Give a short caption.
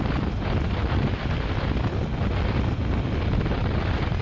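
Motorcycle riding at a steady speed: the engine running under a steady rush of wind over the microphone.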